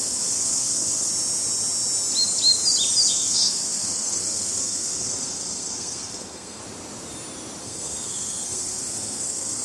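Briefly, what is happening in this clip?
A songbird sings three phrases of rapid repeated notes.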